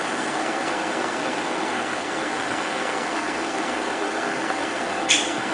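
Steady, even hiss of background noise, with one short sharp click about five seconds in.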